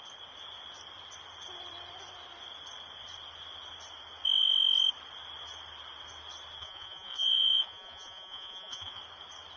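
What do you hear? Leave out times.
Crickets chirping.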